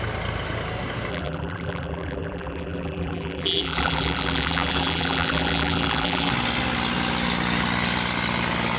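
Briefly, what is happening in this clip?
Diesel farm tractor engines working hard under load as they haul a heavily loaded log trolley.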